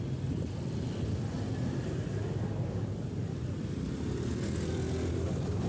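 Motorcycle and scooter traffic running on a city street, a steady low engine rumble that swells for a couple of seconds about four and a half seconds in.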